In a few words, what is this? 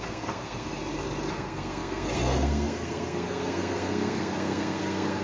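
reach stacker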